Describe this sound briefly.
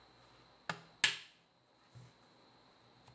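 Plastic snaps and clicks as the back cover of a Samsung Galaxy Tab 3 tablet is pried off its frame with a metal pry tool, the retaining clips letting go one at a time. About ten sharp clicks come at uneven intervals.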